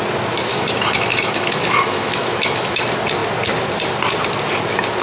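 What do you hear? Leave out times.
Small sounds of a four-month-old Bernese mountain dog puppy being petted.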